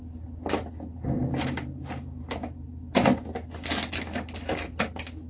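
Irregular light clicks and rustles of hands working in the hair, pushing pins into a clip-in ponytail, over a faint steady low hum.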